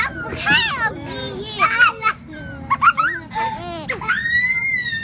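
Young girls' high voices in excited play: quick calls and squeals, then one long high squeal near the end.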